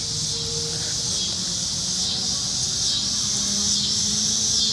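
Outdoor background of a steady high-pitched insect chorus, pulsing gently about twice a second, over a low hum.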